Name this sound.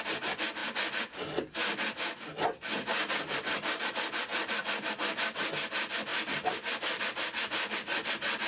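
sanding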